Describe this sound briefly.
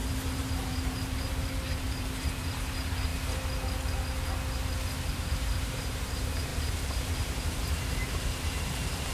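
Summer insect ambience: a steady low insect buzz and a faint high pulsing trill like a cricket's, over an even rush of wind through plants with low wind rumble.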